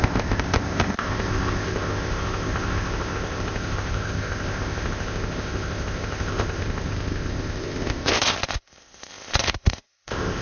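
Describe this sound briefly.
Wind and road noise on a bicycle-mounted action camera's microphone, with frequent sharp knocks from the mount shaking over the road.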